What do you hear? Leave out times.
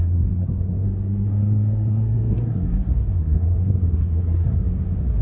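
2008 Mazda MX-5 Miata's 2.0-litre four-cylinder engine pulling the car up through the gears on a test drive with the top down.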